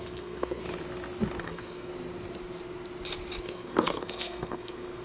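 Small plastic toy pieces handled and clicked together on a table: scattered light clicks and scratches, with a cluster of louder clicks about three and a half seconds in.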